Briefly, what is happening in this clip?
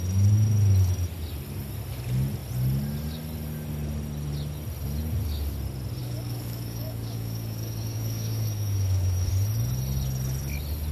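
Outdoor lakeside ambience.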